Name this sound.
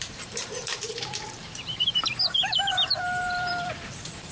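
chicken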